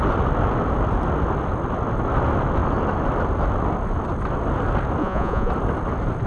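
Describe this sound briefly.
Strong wind buffeting the microphone: a steady, loud, low rushing noise.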